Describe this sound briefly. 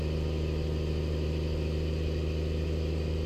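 Snowplow truck's diesel engine running steadily under load while plowing, with a constant rush of snow being thrown off the plow.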